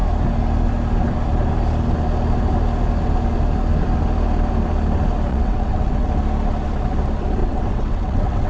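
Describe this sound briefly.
BMW R1200GS Rallye's boxer-twin engine running at road speed with heavy wind noise at the helmet.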